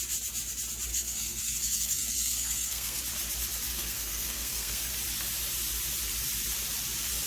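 Pressure cooker's weight valve letting out steam in a fast, pulsing hiss; about two and a half seconds in this gives way to an even sizzle of chopped onions frying in a pan.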